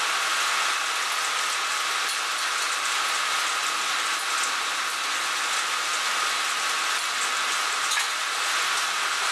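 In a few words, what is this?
wood lathe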